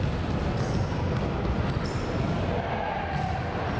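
A basketball bouncing a few times on a wooden gym floor, echoing in a large hall, over a steady hiss and indistinct voices.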